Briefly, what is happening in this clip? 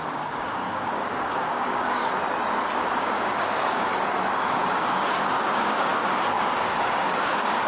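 Elevated subway train passing on the overhead tracks.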